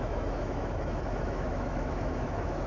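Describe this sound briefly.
Steady in-flight cabin noise of a Boeing 747-8, an even rushing hum heard inside the crew rest compartment.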